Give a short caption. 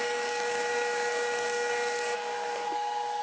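Steel being arc-welded inside a plastic drum: a few light knocks.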